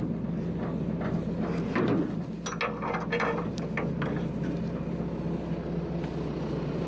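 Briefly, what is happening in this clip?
Goldoni tractor engine running steadily.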